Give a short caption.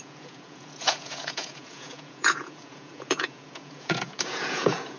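Handling of a hamster's plastic enclosure with its paper bedding and sand: intermittent rustling and light clattering in short bursts, with sharp clicks between, over a low steady hum.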